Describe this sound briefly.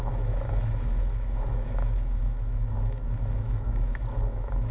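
Porsche 997 on the move, heard from inside the cabin: a steady low drone of its flat-six engine mixed with tyre noise on a wet road, with a few faint clicks.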